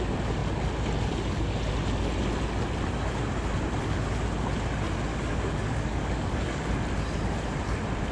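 Fast river current rushing over limestone ledges and rocks: a steady, loud rushing noise with no breaks.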